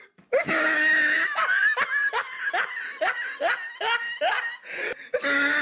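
A person laughing in a long run of short, falling 'ha' syllables, about three a second, starting about half a second in after a brief silence.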